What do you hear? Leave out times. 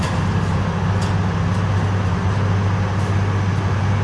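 Steady low hum from the paint booth's ventilation throughout.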